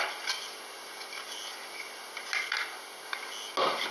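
A few light clicks and knocks of an aluminium FLIRC case and its black plastic inner piece being handled and set down on a wooden table, the sharpest knock near the end.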